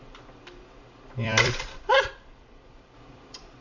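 ParaZero SafeAir parachute unit on a DJI Phantom 4 deploying unintentionally during handling: a sudden sharp pop about one and a half seconds in, with a man's short exclamation over it. Light plastic clicks from handling the unit come before and after.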